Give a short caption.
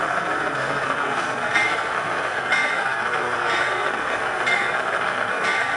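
Model diesel locomotive's onboard sound idling steadily through its small speaker while the train stands still.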